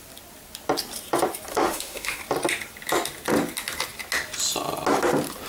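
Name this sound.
plastic housing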